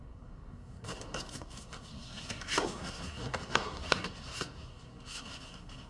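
Paper rustling and crinkling as a stiff envelope is opened and a letter is drawn out, in a run of short crackles, loudest in the middle. A single thump at the very start.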